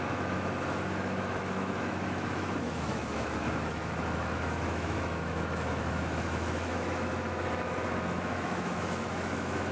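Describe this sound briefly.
Outrigger boat's (bangka's) engine running steadily under way.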